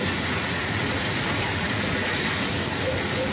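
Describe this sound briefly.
Spiced chickpeas and boiled potato cubes sizzling in a non-stick frying pan while a wooden spoon stirs them.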